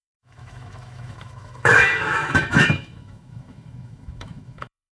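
A metal utensil clanking and scraping against a cooking pot for about a second as the beef roast is turned over, ending in one sharp clink, then two light taps near the end.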